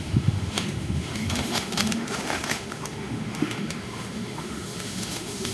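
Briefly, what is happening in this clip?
Thin plastic bag crinkling and tearing in several short bursts of crackles as a sharp golok blade is drawn across it to slice it, a test of whether the slaughtering golok is sharp enough.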